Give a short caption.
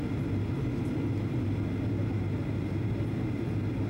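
Steady cabin noise of a Boeing 737-800 heard from a window seat over the wing, on approach: the CFM56-7B engine and the airflow make a loud, even, deep hum with no change.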